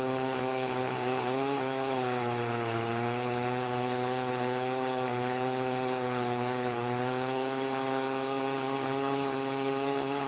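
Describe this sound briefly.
Two-stroke chainsaw with an extra-long bar running at full throttle, milling lengthwise through a eucalyptus hardwood log along a guide rail, with a chain whose teeth are filed down to their minimum.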